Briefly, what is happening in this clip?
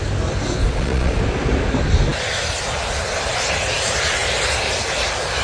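Two steam locomotives double-heading a train and working hard.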